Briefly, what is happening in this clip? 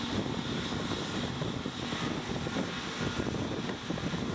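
Jet airliner engines in three edited shots.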